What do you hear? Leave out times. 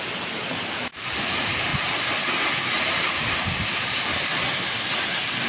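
Waterfall pouring onto rocks: a loud, steady rush of falling water.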